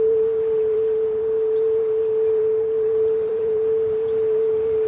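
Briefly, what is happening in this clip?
Frosted quartz crystal singing bowl being rimmed with a wand, holding one steady pure tone with a slight slow waver in loudness.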